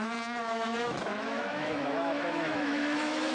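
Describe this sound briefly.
Osella PA9/90 sports-prototype race car engine revving hard.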